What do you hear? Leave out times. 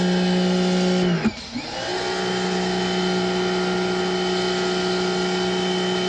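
Pressure washer running while spraying: a steady motor-and-pump whine over the hiss of the spray.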